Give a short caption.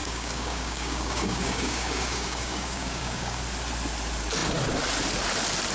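Steady rushing of a small river cascade pouring over rocks into a pool.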